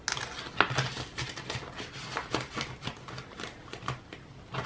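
Paper banknotes rustling and a clear plastic cash-envelope pocket crinkling as a stack of bills is handled and slid into a budget binder, in short irregular bursts.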